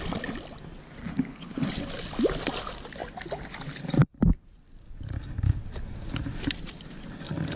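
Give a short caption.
Handling noise from light spinning tackle on a boat: a spinning reel being cranked and rod and gear clicking and knocking.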